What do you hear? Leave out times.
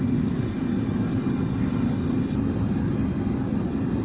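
Car engine running at low speed, heard inside the cabin as a steady low hum.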